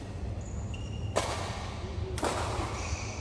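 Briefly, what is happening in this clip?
Badminton rackets striking a shuttlecock in a fast doubles rally.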